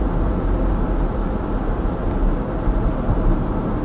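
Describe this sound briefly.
Steady road noise inside a car cruising at about 55 km/h: a low rumble of tyres and engine that stays even throughout.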